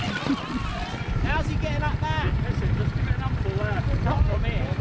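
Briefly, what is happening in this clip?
Trials motorcycle engine running and revving up and down as the bike climbs.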